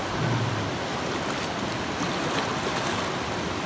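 Steady rush of water from a shallow, stony-bedded river flowing and rippling over rocks.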